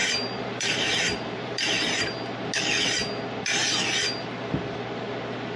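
Handheld sharpener stroked along the steel edge of a tomahawk. There are five short scraping strokes about a second apart, stopping a little after three and a half seconds in.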